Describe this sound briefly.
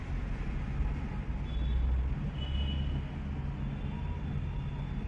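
Road and traffic noise heard from inside a taxi crawling in heavy city traffic: a steady low rumble of the car's engine and the surrounding vehicles, with other vehicles' horns honking several times.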